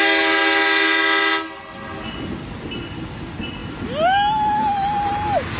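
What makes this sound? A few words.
train horn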